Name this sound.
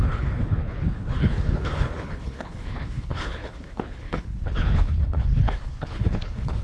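footsteps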